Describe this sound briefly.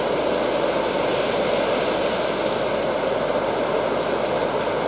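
Steady rushing noise of stormy weather, wind and rain.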